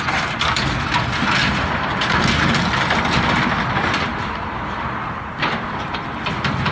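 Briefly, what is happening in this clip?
Cat tracked excavator demolishing a house: its diesel engine runs steadily under repeated cracking, splintering and clattering of the walls and roof being torn apart.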